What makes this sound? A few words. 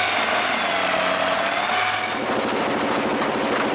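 engine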